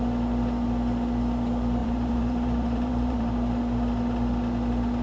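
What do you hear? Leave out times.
A steady low hum: one strong, unchanging tone over a faint even hiss and rumble.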